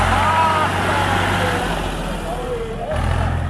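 Vintage Ford tractor engine pulling away under throttle from a standing start. Its low note drops about one and a half seconds in and rises again near the end.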